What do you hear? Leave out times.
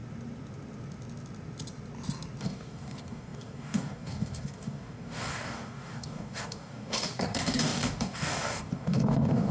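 Light clicks, taps and rustling from a soldering iron, cable and XLR connector being handled on a workbench.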